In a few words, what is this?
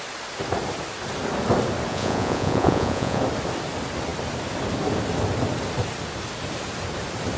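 thunderstorm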